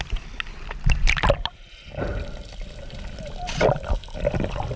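Water splashing and sloshing as a freediver ducks under the sea surface, loudest about a second in, then the muffled sound of being underwater with a steady hum.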